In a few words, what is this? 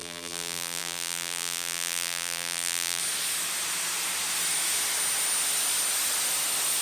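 tractor engine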